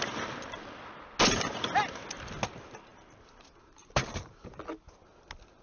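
Two rifle shots from a scoped AR-style rifle about a second and a half apart, each with a long echoing tail. Later come a few sharper, quieter knocks and clicks of the guns being handled.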